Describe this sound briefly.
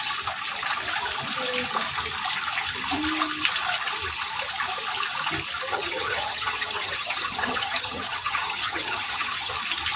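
Water running down a ribbed stone wall fountain and splashing into a small pond below: a steady hiss of falling water that does not change.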